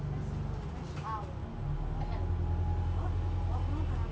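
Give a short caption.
On board an Alexander Dennis Enviro400H MMC hybrid double-decker bus under way.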